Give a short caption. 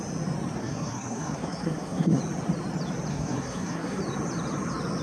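Outdoor ambience.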